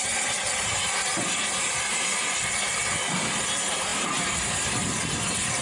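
Z152 steam crane hissing steam as it works, a steady loud hiss, with a low rumble coming in about halfway through.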